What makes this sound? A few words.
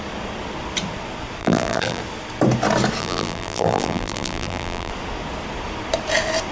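scraping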